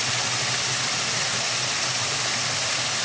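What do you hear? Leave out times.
Small mountain waterfall and stream rushing steadily.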